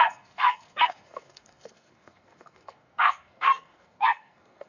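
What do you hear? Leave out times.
Podenco puppy barking in short, high yelps.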